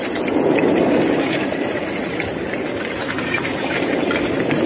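Front of a rough, blocky lava flow advancing: glassy chunks of cooling lava crack, clink and tumble over one another in a continuous crackling clatter that sounds like breaking glass. The lava is mostly volcanic glass, and that glass is what makes the sound.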